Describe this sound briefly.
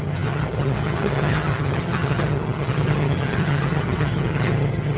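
Double-stack intermodal well cars rolling past: steel wheels on the rails make a steady heavy rumble with irregular clacks.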